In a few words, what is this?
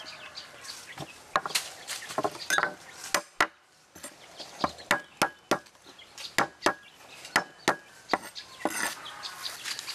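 chicken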